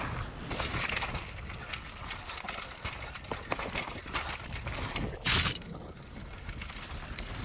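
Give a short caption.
Mountain bike descending a dirt and gravel trail: wind buffeting the microphone over tyres rolling on dirt and stones and a steady clatter from the bike.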